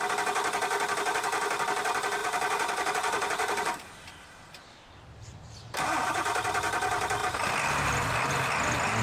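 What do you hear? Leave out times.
1995 Ford F-350's 7.3-litre Powerstroke turbo diesel V8 being started.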